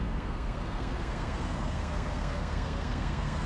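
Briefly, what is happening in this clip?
City street traffic: a steady rumble of passing vehicles.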